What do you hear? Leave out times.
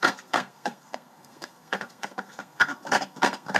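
A thin stick stirring nail polish and olive oil in a cup, clicking and scraping against the cup's sides.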